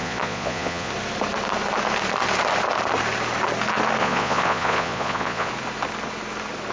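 An SUV's tyres crunching and popping over loose gravel as it pulls away along a dirt lane, with a faint engine hum underneath. The crackling is thickest in the middle and thins out as the car moves off.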